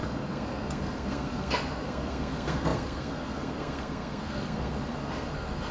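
Steady low background rumble, with a few light clicks and clinks about one and a half and two and a half seconds in and again near the end.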